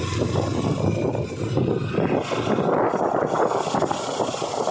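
Sport motorcycle's engine running as the bike is ridden along a rough dirt lane.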